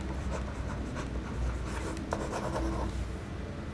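A stylus writing by hand on a pen tablet, a string of short scratches and taps as the strokes of a few words and a squiggle are drawn, over a low steady hum.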